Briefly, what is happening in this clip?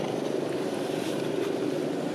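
A steady low mechanical drone, like an engine running, holding an even level throughout.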